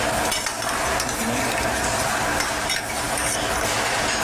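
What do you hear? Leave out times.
Metal spoon clinking and scraping against a copper saucepan, in short irregular taps, as peaches are basted with hot red fruit caramel. A steady hum runs underneath.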